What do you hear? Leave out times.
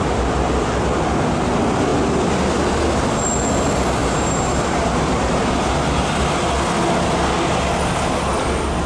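Hong Kong MTR Kwun Tong Line metro train running at speed, heard from inside the carriage.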